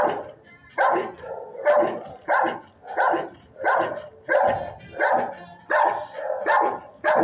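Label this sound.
dog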